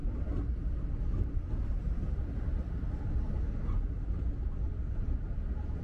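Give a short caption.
Electric commuter train running along the line, heard from inside the front car.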